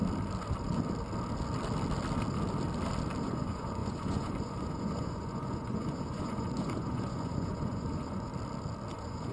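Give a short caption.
Wind and road-vibration rumble picked up by a handlebar-mounted GoPro Hero 2 as a bicycle rolls along asphalt: a steady, dense low rumble with a few light knocks from bumps.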